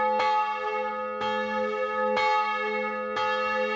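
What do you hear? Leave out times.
A single bronze church bell, cast in 2006 by Rudolf Perner of Passau with a strike note of A-flat, swinging and ringing.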